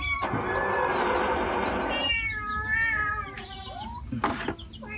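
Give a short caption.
Several cats meowing over and over, many short overlapping calls, begging for food as treats are put out.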